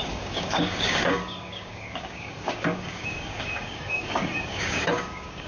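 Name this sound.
engine cylinder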